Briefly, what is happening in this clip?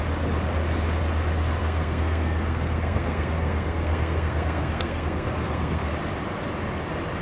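Steady low drone of a passing workboat's diesel engines over wind and water wash, fading as the vessel moves away.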